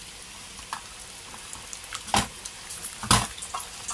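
Hands squishing and mixing raw chicken pieces in a wet egg and corn-flour coating in a ceramic bowl, with a few small clicks and two louder knocks, about two and three seconds in.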